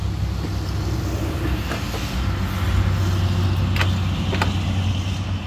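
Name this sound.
engine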